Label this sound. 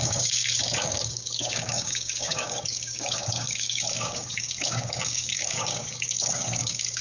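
washing machine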